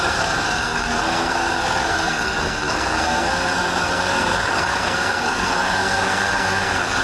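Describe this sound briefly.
Honda Odyssey FL350R buggy's single-cylinder four-stroke engine running under way, its pitch rising and falling again and again as the throttle is worked.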